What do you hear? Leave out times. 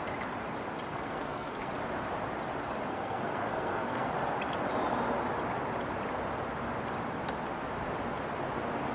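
Coolant pouring in a steady stream from a plastic jug into a pickup's coolant reservoir, with a little gurgling as the cooling system is refilled.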